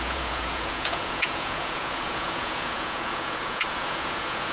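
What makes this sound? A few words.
button click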